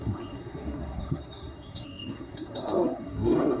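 Hands and a small tool working bone meal into potting soil in a plastic bucket: soft scraping and rustling, louder about three seconds in, with one sharp click. Faint, brief high tinkling tones sound here and there in the background.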